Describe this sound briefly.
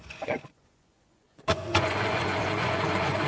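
Myford Super 7 lathe running under motor power on a thread-cutting pass: a steady motor hum and gear whine.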